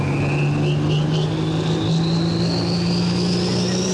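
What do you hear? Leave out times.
Pulling tractor's engine running hard under load.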